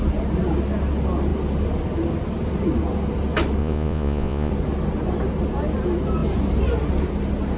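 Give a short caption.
Interior ride noise of a New Flyer D40LF diesel city bus.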